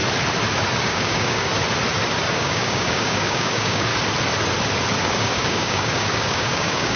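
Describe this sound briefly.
Mountain waterfall: falling water making a steady, even rush with no breaks.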